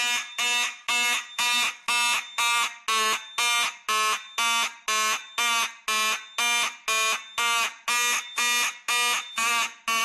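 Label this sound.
fire alarm horn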